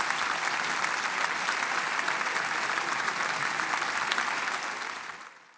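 Audience applauding: a steady patter of many hands clapping that fades out and stops near the end.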